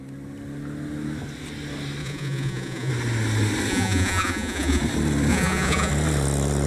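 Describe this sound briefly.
Škoda 105 rally car engine running hard at steady high revs, with short tyre squeals a few times as it corners.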